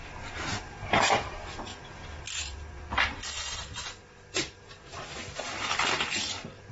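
Plastic wrap on a stack of round stretched canvases being cut and pulled off, heard as short, irregular crinkling and scraping rustles. The loudest comes about a second in.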